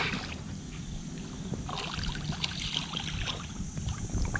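Water sloshing, with small splashes and clicks, as someone moves in shallow creek water, over a low steady rumble.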